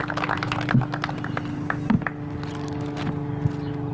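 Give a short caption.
A motor running with a steady hum.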